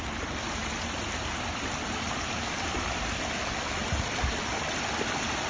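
Water running over a small rock cascade into a manmade pond: a steady rushing and splashing.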